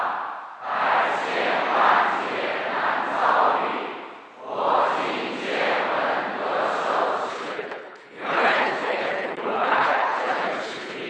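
Many voices chanting together in unison, in phrases of three to four seconds with short breaks between them.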